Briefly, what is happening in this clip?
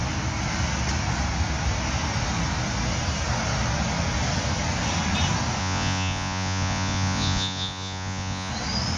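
Steady road traffic noise from passing vehicles.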